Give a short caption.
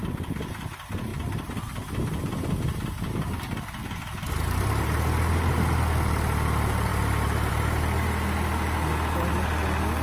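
Powertrac 445 DS Plus tractor's diesel engine running under load while pulling a rotary tiller through flooded mud.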